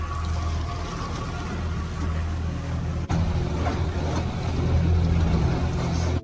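Boat's outboard motor running steadily at low trolling speed, a low drone with water noise over it. It steps louder a little over a third of the way in and cuts off abruptly near the end, giving way to a quieter sound.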